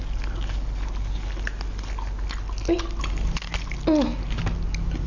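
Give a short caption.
Close-up eating sounds of roast duck: chewing and gnawing with many small clicks as the meat is torn apart by hand.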